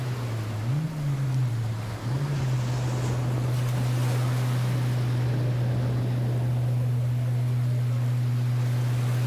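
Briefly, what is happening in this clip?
A motor's low, steady hum.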